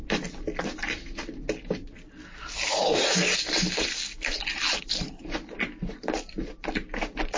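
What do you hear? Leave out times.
Crunching and chewing of crispy fried chicken: many crisp bites in quick succession, with softer chewing between.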